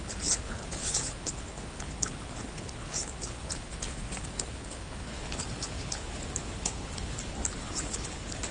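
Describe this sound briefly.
Fingers squishing and kneading rice with oily curry on a steel plate, making scattered soft wet clicks and crackles.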